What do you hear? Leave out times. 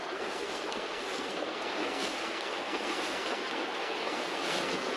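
Wading through a shallow, fast-flowing creek: the steady rush of the stream.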